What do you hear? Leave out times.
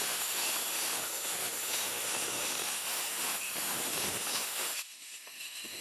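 Cordless angle grinder with a cut-off wheel cutting through a metal pipe, sparks flying.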